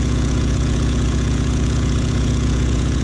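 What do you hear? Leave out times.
1941 Boeing Stearman biplane's radial engine and propeller running, heard from the open cockpit with the rush of the airflow.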